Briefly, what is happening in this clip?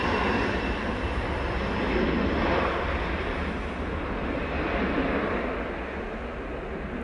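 Boeing 737-300's CFM56 turbofan engines at takeoff power during the takeoff roll.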